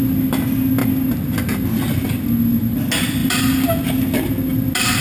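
Baileigh kick shrinker clacking shut on an 18-gauge cold-rolled steel panel, about six sharp metallic strokes at uneven intervals, each bite shrinking and gathering the steel. A steady low hum runs underneath.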